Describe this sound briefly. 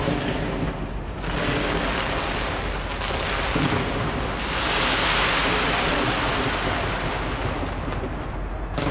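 Large fireworks display going off nonstop: shells bursting with booms and crackle in dense, overlapping waves.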